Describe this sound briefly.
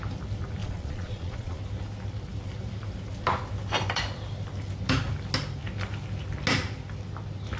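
A ladle knocking against a pot of hot soup as it is stirred.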